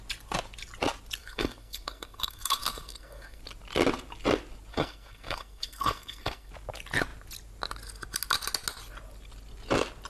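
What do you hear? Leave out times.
Hollow, thin-walled ice being bitten and chewed: a run of crisp, irregular crunches and cracks, with a few quicker clusters of crackling.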